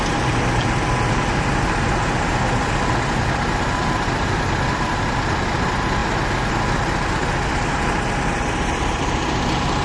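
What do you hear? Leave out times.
Fire engine's diesel engine running with a steady low drone.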